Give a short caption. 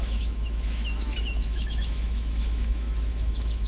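Bush ambience of many small birds chirping and calling in quick, short notes, over a steady low rumble.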